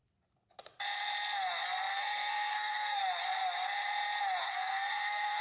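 Stihl chainsaw keychain's sound button clicked, then its small speaker plays a recorded chainsaw engine running, the note dipping briefly in pitch several times before it cuts off suddenly.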